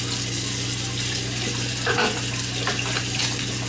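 Water running steadily from a bathroom sink tap, with a few light knocks about two and three seconds in.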